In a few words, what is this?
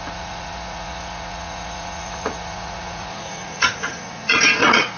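electrical hum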